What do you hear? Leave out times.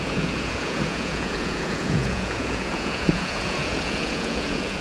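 Water of a shallow spring-fed stream rushing steadily over rocks in a small cascade, with a couple of brief knocks.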